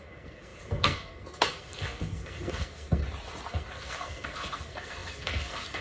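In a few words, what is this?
hand mixing meat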